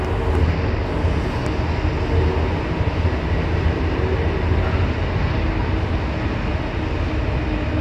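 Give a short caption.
Passenger train running, heard from inside the carriage: a steady low rumble with humming tones that slowly drift in pitch.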